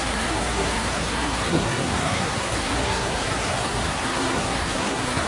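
Steady rush of shallow river water flowing over and around stones, an even hiss with no breaks.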